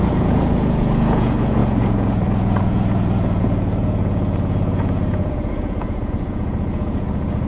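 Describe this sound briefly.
Suzuki V-Strom 650's V-twin engine running under way on a gravel track, its note rising and falling gently with the throttle.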